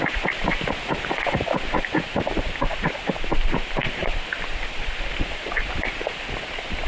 Stabulankiai, Lithuania, tadpoles underwater
young tadpoles churning/chewing in a swamp. hydrophone recording. very silent sounds, so recording gain was set to maximum - there's a lot of hiss, even on Sound Devices...